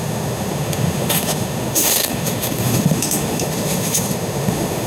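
Ferro rod scraped with a striker to throw sparks: a faint scrape a little over a second in, then a louder one about two seconds in. A few faint ticks follow.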